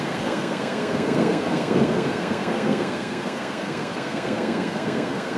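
Steady rain falling, with a low rumble of thunder swelling about two seconds in and again near the end.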